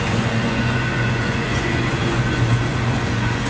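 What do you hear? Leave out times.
Double-stack intermodal container train rolling past close by: a steady, unbroken noise of steel wheels on rail, with a strong low hum underneath.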